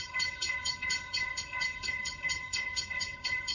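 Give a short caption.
Railroad grade-crossing bell ringing at a quick, even rate, unchanged throughout, over a steady low rumble.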